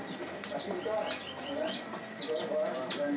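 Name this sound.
bird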